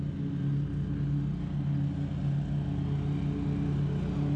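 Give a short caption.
Scag V-Ride stand-on mower's engine running steadily as the mower drives across the lawn.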